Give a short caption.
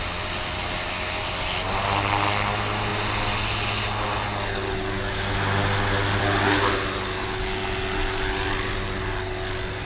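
Electric HK450 RC helicopter spooling up.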